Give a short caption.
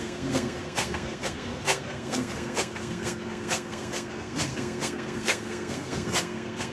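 Sneakers landing on a foam exercise mat during continuous jumping jacks.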